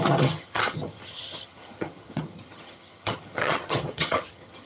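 Metal pan-support grates of a gas hob being lifted off and set down: a few separate clanks and knocks, the loudest about three and a half seconds in.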